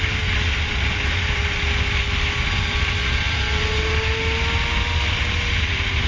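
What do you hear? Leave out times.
Sport motorcycle engine running at a steady highway cruise under heavy wind rumble on the microphone.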